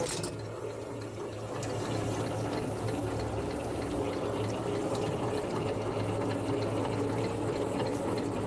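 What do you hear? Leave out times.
Bar thread cutting machine running steadily: motor hum with cutting coolant pouring and splashing over the threading die head.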